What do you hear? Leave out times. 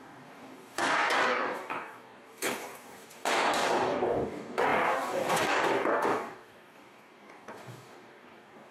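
Brooms clattering in a closet and falling out onto a wooden plank floor, with the louvered wooden closet door knocking as it opens.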